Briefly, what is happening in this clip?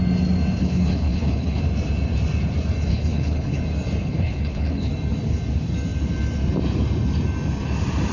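Union Pacific freight train of covered hopper cars rolling past, a steady low rumble of wheels on rail, with a faint high whine whose tone slowly falls.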